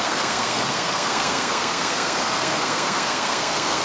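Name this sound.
waterfall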